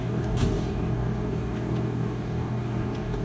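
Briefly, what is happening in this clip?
Steady low hum of room tone.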